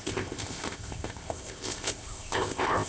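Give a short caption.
Irregular rustling, crinkling and light clattering: scattered short handling noises with no steady rhythm.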